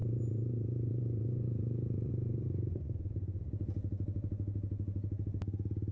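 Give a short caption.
Yamaha MT-15's single-cylinder engine running through an aftermarket Akrapovic exhaust.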